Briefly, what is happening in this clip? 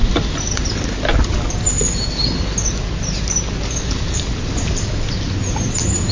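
Red squirrel feeding right at the microphone: scattered sharp clicks and crunches from its nibbling and pawing at the feeder. Small birds give short, high chirps throughout.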